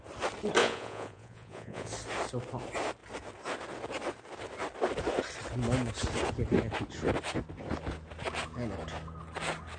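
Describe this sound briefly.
Rustling and knocking of a phone taped to a shirt as the wearer moves about, with footsteps.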